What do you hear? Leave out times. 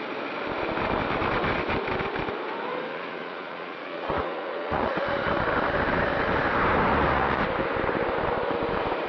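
MJX Bugs 3 quadcopter's brushless motors and propellers whining, heard through its own onboard camera, during a fast spiral descent.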